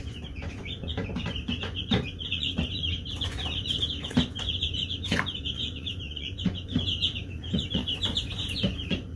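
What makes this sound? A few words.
chick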